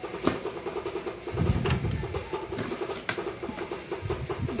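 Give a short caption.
Meat cleaver chopping through a fish onto a wooden chopping block: several sharp knocks at irregular intervals. A steady mechanical drone runs underneath.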